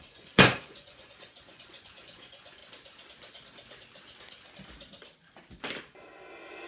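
A few sharp knocks of a toy jumping hand on a wooden parquet floor, the loudest about half a second in and one more near the end, with faint hiss between.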